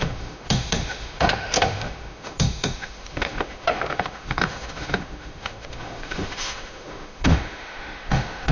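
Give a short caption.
Plastic hubcap of a Renault Twizy being struck and pressed by hand onto the steel wheel: a long irregular series of sharp knocks and clicks, often in quick clusters, as the tight-fitting cap is forced to snap into place.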